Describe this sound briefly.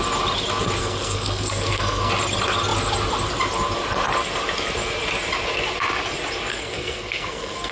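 LEGO Great Ball Contraption running: its electric motors and gear trains whir steadily while small plastic balls click and clatter irregularly through the modules.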